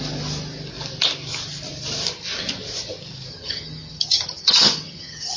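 Plastic ruler and tape measure being handled on pattern paper over a wooden table: scattered light taps and clicks, with a louder knock just before the end, over a steady low background hum.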